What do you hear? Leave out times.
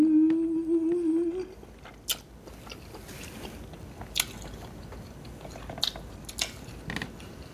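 Close-up eating sounds of sauce-dipped king crab meat: wet chewing and lip smacks with scattered small mouth clicks.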